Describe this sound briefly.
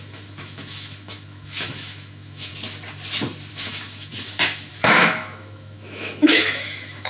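Long rubber modelling balloon being batted, grabbed and rolled on by a cat: irregular taps, knocks and rubbery squeaks, a dozen or so.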